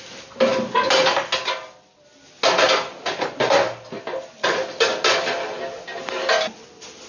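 Steel legs and frame bars of an overlock sewing-machine stand clanking and rattling as they are handled and set down on a tiled floor, in three bursts of metallic clatter with a ringing tone.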